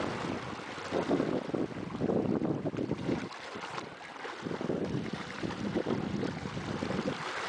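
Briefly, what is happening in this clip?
Water rushing and splashing past the hull of a sailboat under way, mixed with gusty wind buffeting the microphone.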